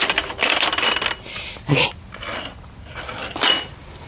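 Sharp clicks and light metallic clinks from a pool skimmer net and its pole being handled: a quick cluster in the first second, then one more near the end that rings briefly.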